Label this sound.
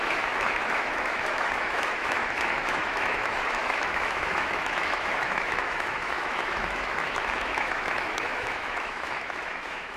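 applause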